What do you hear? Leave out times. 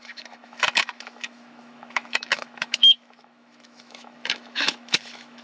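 Clicks, knocks and plastic clatter from a small round battery-powered plastic gadget being handled, opened and snapped shut.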